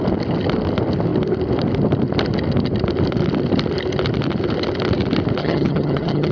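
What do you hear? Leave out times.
Mountain bike rolling fast over a bumpy dirt and grass track: a steady drone from the tyres with the bike rattling over the bumps, and wind buffeting the camera microphone.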